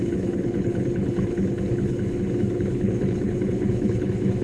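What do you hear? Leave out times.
Front-loading washing machine drum spinning, heard from inside the drum: a steady motor hum with a fast pulsing rattle.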